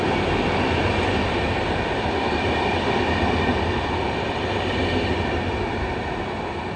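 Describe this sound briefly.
Intercity passenger train hauled by the EU160 electric locomotive (a Newag Griffin) running past on the track.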